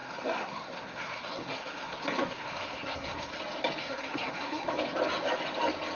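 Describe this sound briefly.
A spatula stirring and scraping a fish curry in a kadai, with a few sharp knocks of the spatula against the pan.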